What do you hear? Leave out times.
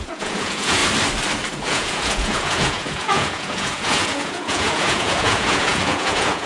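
Wood shavings shaken out of a large plastic bag onto a coop floor: the bag rustles and the shavings pour in repeated surges, with ISA Brown laying hens calling softly now and then.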